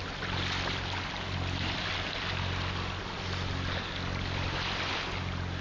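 A sailboat's engine running steadily with a low hum while it motors in to anchor, under a gusting rush of wind on the microphone.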